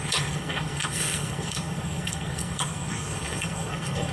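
People eating santol fruit, sucking and chewing the pulp off the seeds: a few sharp wet mouth clicks and smacks, the loudest near the start, over a faint steady low hum.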